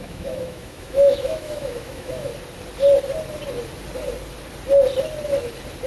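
A dove cooing in low, repeated phrases: three louder calls about two seconds apart, each a strong note followed by a few softer ones.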